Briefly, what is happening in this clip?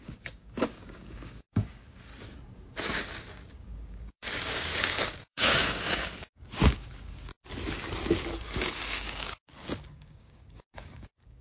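Paper packaging handled during an unboxing.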